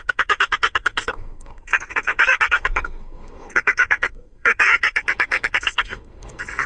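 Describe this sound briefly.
Bottlenose dolphin making pulsed calls.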